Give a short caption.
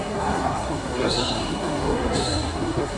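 Indistinct murmur of several voices in a large, echoing lobby.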